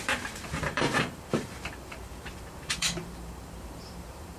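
Several short clicks and taps from handling a white mounting panel against a wall and setting a screw into its hole, the sharpest about a second in and about three seconds in.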